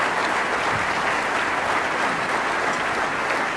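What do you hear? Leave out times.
Audience applauding steadily, many hands clapping at once, greeting the announced award winner.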